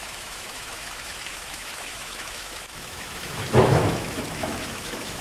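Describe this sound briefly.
Steady rain of a thunderstorm.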